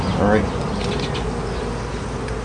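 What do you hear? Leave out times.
Honeybees buzzing in a steady hum around an open hive, with occasional short knocks and rustles as the wooden frames are handled.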